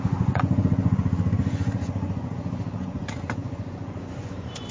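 A motorcycle engine running close by with a fast, even pulse, fading steadily as it moves off. A few light clicks sound over it.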